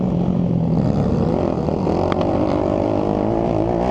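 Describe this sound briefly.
YCF SP3 pit bike's single-cylinder four-stroke engine, heard close up under hard riding, revving up and dropping back again and again as it pulls through the gears on a dirt track. A few sharp knocks come through as the bike hits ruts.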